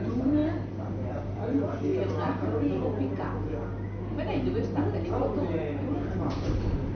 schio (vi) - gelateria caffe derby
gelateria caffè derby
22 October 2009, ~22:00